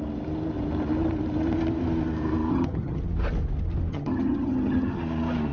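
Car engine running hard at high revs as the car is driven fast along a snowy dirt track, its pitch holding fairly steady. The engine note drops out for a moment a little after halfway, then comes back.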